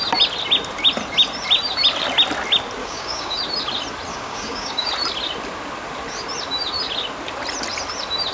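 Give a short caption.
Birds calling.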